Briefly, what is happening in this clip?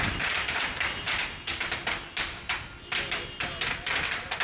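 Large open fire crackling and popping.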